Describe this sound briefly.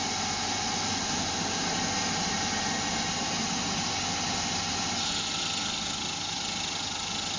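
Small Hercus CNC lathe running, its half-horsepower DC spindle motor turning a large aluminium blank with a steady whine and hum as the turret brings the boring bar into the bore.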